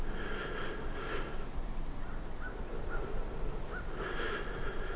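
Hushed breath sounds from a person close to the microphone, in two spells: one starting just after the beginning and one near the end.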